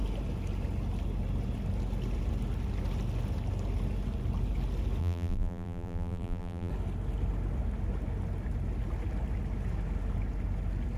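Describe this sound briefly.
Wind rumbling on the microphone over a steady low hum.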